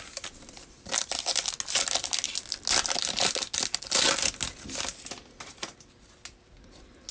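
Foil wrapper of a Panini Prizm football card pack crinkling and tearing as it is ripped open by hand: a rapid run of crackles from about a second in until about six seconds, then a few faint clicks as the cards are handled.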